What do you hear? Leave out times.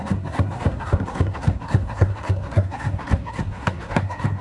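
Cleaver chopping bitter gourd into thin slices on a plastic cutting board.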